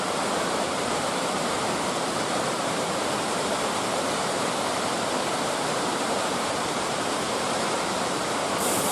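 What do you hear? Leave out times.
Mountain waterfall rushing steadily, a constant wash of falling water.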